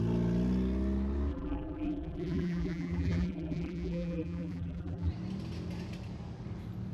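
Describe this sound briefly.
A car's engine passing close by.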